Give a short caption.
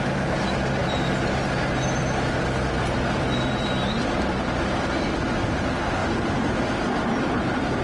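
Steady, loud running of heavy diesel equipment: an excavator and crawler crane working at the rail line.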